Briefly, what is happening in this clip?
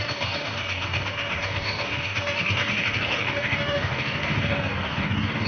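Street traffic with a motor vehicle engine running steadily close by.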